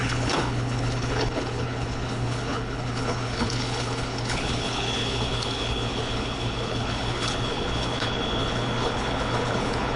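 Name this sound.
can seamer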